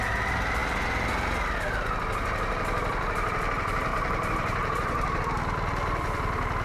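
Motorcycle engine under way: its pitch climbs steadily for about two seconds, drops sharply, then sags slowly for the rest of the time, over a steady low rumble.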